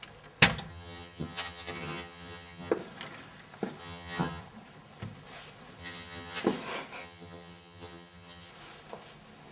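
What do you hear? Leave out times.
After a moment of silence, irregular clicks, rattles and knocks of objects being handled and moved.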